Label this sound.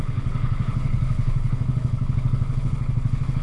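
motorcycle engine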